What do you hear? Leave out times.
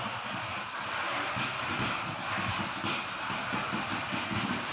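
Swerve-drive robot being driven around: its brushless drive and steering motors whir and its wheels roll on a concrete floor, with the noise rising and falling a little as it moves.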